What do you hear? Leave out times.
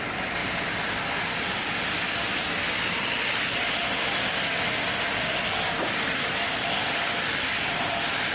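Sheep-shearing handpiece, driven by an overhead motor, running steadily as its four-tooth cutter slides back and forth over the comb through a sheep's fleece.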